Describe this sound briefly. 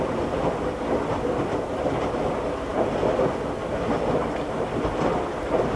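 Electrolux front-load washer drum turning and tumbling a wet moving blanket on the heavy duty cycle, with irregular knocks as the load falls.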